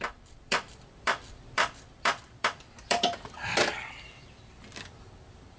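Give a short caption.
Socket ratchet clicking as a bolt is tightened with short hand strokes.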